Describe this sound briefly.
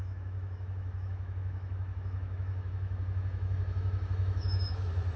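Approaching VIA Rail GMD F40PH-2 diesel locomotives: a low engine rumble that grows steadily louder as the train nears.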